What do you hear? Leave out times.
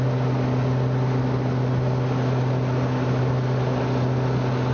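Bass boat's outboard motor running steadily at speed, a constant low hum over a rush of wind and water.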